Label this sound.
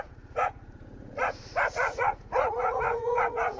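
dog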